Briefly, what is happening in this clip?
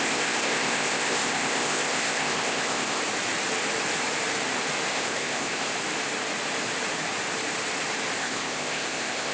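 Small waterfall pouring into a rocky plunge pool: a steady, unbroken rush of falling water.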